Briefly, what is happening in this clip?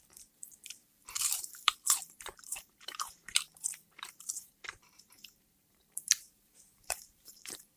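Close-miked chewing and biting of chicken: a quick, irregular run of wet clicks and crunches.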